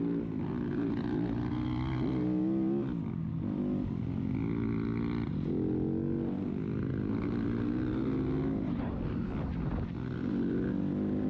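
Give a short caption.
Dirt bike engine ridden along a trail, its pitch climbing and dropping over and over as the throttle opens and closes and the gears change.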